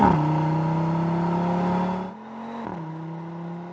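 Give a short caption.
Audi RS3's turbocharged five-cylinder engine accelerating.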